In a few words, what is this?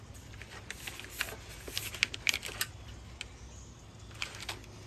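AC hoses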